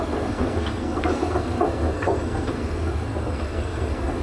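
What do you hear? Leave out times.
AC traction elevator car travelling upward: a steady low hum with irregular rattles and clicks from the moving car.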